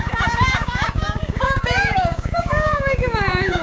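High-pitched voices talking continuously, over a steady low buzz.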